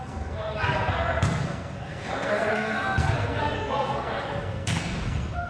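Volleyball rally in an echoing gym: a few sharp smacks of hands hitting the ball, the hardest about five seconds in, under shouting voices.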